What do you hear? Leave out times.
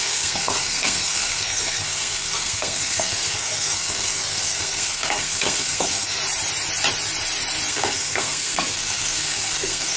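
Onion-tomato masala with turmeric and chilli powder sizzling in hot oil in a pan, being fried down (bhuna) while a wooden spatula stirs it, scraping and knocking against the pan at irregular intervals.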